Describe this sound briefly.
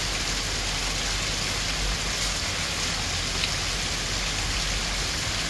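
Heavy rain falling steadily onto a pond and grass: an even, dense hiss with a few sharper drop hits.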